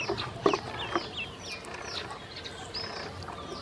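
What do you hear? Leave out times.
Ducklings peeping.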